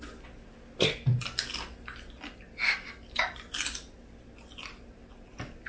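A person eating Cajun-style boiled crawfish: wet chewing with a run of sharp clicks and cracks as the shells are broken apart. The sounds come thickest in the first few seconds and thin out near the end.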